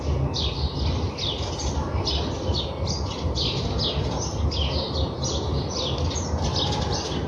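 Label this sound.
birds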